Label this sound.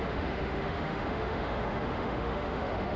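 water slide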